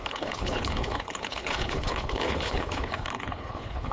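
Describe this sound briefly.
Motorbike engine running at low speed along a rough dirt track, with frequent rattles and knocks as the bike jolts over the bumps.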